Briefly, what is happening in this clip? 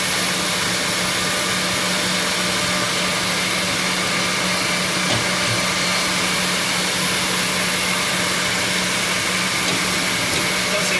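Two Eldorado gun drilling machines running together mid-cut: a steady machine drone with a constant low hum and a high hiss, unchanging throughout.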